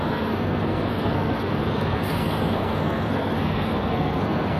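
Fire engines' diesel engines running steadily, a low even hum under a loud haze of street noise.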